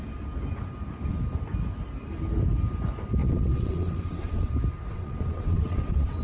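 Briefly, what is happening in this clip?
A JR East 209-series electric train standing at the platform, giving off a steady high-pitched electrical hum.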